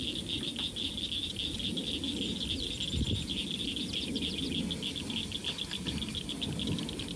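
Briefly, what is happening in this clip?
Steady chorus of small calling animals, a high trill made of fast pulses, going on throughout.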